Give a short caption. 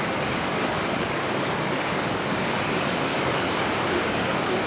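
Ocean surf: a steady, unbroken wash of noise that swells a little and falls back.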